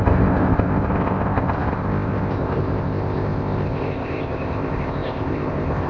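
Motorcycle ridden slowly along a street, heard from the rider's own camera: a steady mix of engine, wind and traffic noise with no distinct events.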